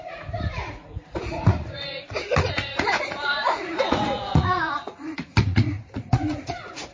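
Children shouting and calling out as they play, with a basketball bouncing with sharp thuds several times.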